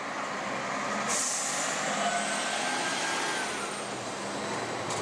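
Articulated city bus passing close by, with a sudden sharp hiss of compressed air about a second in that fades over about a second, then its running noise with a faint whine rising and falling.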